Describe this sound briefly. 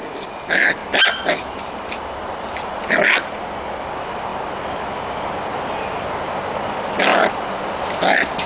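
Six-week-old Scottish terrier puppies yapping: about a dozen short, high-pitched barks in irregular clusters with pauses between them.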